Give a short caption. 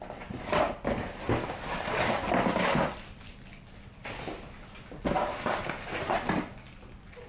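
A cardboard box and its packaging being handled: scraping and rustling in irregular bursts, with a few sharp knocks.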